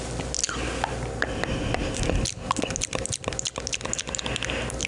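Close-miked ASMR mouth sounds: a rapid run of wet clicks and lip smacks, thickest in the middle, over a faint steady hum.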